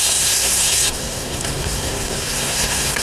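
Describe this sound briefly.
Boiled eggs crackling and spitting as they fry in hot mustard oil in a steel pan, with a metal spoon clinking as they are turned.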